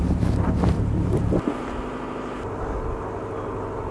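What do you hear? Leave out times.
A boat's engine droning steadily on deck, a low even hum.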